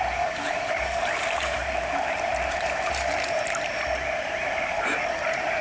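A steady night chorus of frogs and insects, a dense unbroken buzz, with soft low bumps every second or so and a few faint clicks.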